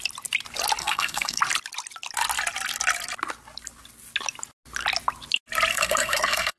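Liquid sounds of a dark herbal jelly brew being stirred in a pot with a plastic slotted spoon and poured into a glass dessert cup. These come in several short clips that start and stop abruptly, with a sharp click near the end.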